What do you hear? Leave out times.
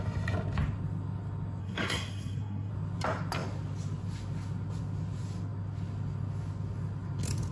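Kitchen clatter: a few separate knocks of utensils and a wooden cutting board being set down on a stone countertop, over a steady low hum.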